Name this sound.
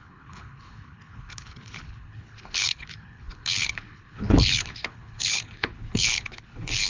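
ratchet wrench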